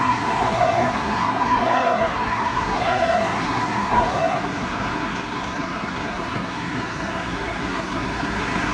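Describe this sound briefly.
An ambulance siren winding down from a wail.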